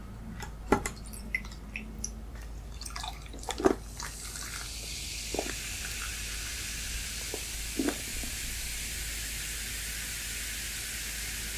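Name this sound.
pouring soda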